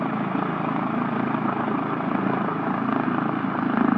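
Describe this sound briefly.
V-22 Osprey tiltrotors' twin rotors and engines running in a steady, loud drone as they fly low and settle into their own dust cloud.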